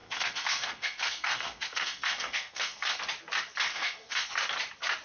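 Wooden handlooms at work, clattering in a quick, uneven rhythm of sharp clacks, about four a second.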